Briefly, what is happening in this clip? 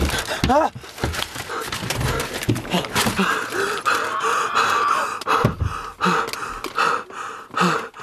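A person panting and gasping heavily inside a car, in quick, repeated breaths.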